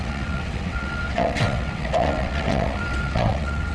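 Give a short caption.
Diesel engines of a bulldozer and dump trucks running with a steady low rumble.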